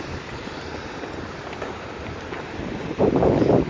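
Wind buffeting a handheld microphone outdoors, a steady low rumble with a louder rush of noise near the end.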